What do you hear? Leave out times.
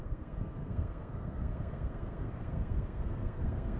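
Motorcycle on the move, its engine and the rushing air making a steady low rumble on the rider's microphone.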